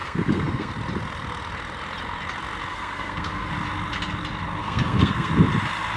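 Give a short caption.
Kubota M6040SU tractor's diesel engine running steadily under load while it pulls a disc plough through dry field soil.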